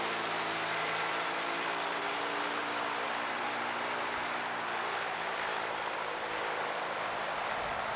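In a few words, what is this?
vehicle engine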